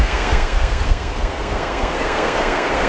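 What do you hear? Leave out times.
Ocean surf breaking on a sandy beach.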